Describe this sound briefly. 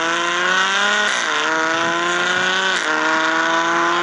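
Simulated supercar engine sound from a speedometer app, accelerating hard through the gears. The pitch climbs steadily and drops back at each of five upshifts.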